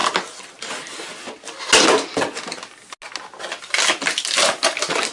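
Stiff cardboard latches on a monitor box being pulled open by hand: irregular crunching and scraping of cardboard, with a loud sharp snap about two seconds in.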